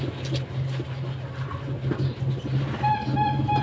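A steady low motor-like hum, with faint knocks of paper egg trays being handled and set on a shelf. A short high pitched call comes in near the end.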